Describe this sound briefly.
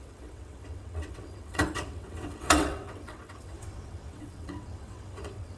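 Mice pattering and scratching on a galvanised-metal Victor Tin Cat live-catch mouse trap: faint scattered ticks.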